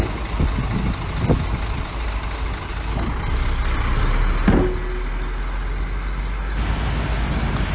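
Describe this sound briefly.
Heavy diesel earthmoving machinery running and working.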